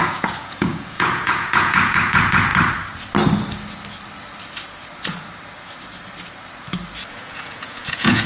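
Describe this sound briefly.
Laminate floor boards being handled and fitted around heating pipes: scattered knocks and clicks of the boards.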